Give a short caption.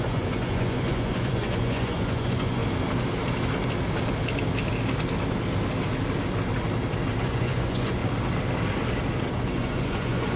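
HO-scale model diesel locomotive running on the layout, giving a steady engine-like hum with a few pitched tones.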